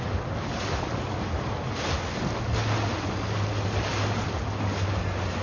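Boat engine running with a low, steady hum as the boat moves through the water, with water rushing and wind noise on the microphone. The engine hum grows stronger about two and a half seconds in.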